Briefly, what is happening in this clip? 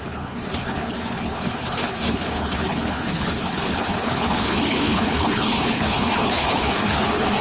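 Hornby Dublo model goods train running on tinplate track, a steady motor hum and wheel clatter.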